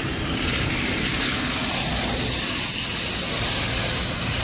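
Gusty wind blowing across the microphone: a steady rushing hiss with irregular low buffeting.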